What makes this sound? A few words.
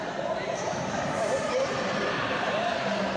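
crowd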